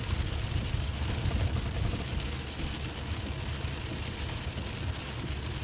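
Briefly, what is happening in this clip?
Vehicle driving.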